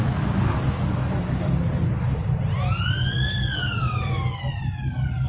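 Steady low engine drone. About two and a half seconds in, a siren-like wail rises sharply, then falls slowly away.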